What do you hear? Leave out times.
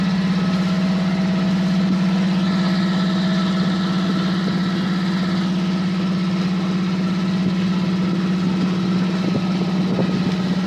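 Sailboat's inboard engine running steadily at one speed, a constant hum.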